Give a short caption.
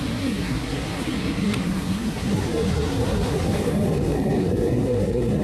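2010 Buick Enclave's 3.6-litre V6 idling steadily, heard at the rear where a shop exhaust-extraction hose is clamped over the tailpipe.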